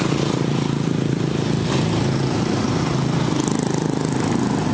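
A motor vehicle's engine running steadily, a low even hum close to the microphone.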